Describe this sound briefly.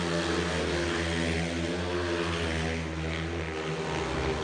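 Speedway motorcycles racing, their 500cc single-cylinder methanol engines running hard in a loud, continuous drone, the pitch wavering as the riders slide through the bends.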